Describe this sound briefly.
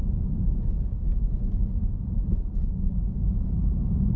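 BMW F90 M5's 4.4-litre twin-turbo V8 through a Capristo valved exhaust with the valves open.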